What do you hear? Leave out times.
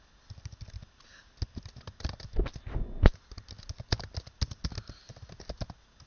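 Computer keyboard typing in runs of quick keystrokes, with short pauses between the runs.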